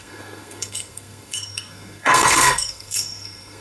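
Metal parts of an Optimus Polaris Optifuel multifuel stove clinking and clicking as the stove is taken apart by hand, with one louder metallic clatter a little over two seconds in.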